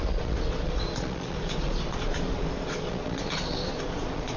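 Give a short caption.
Small metal fishing tackle, a jig, split ring and assist hooks, clicking and ticking irregularly as it is handled and fitted together.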